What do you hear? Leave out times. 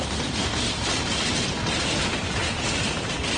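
Footsteps crunching on a gravel road while walking, a steady run of short clicks and scuffs.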